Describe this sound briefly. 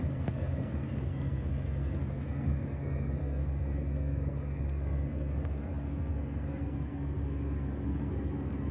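A car driving, with steady low engine and road rumble heard from inside the moving car.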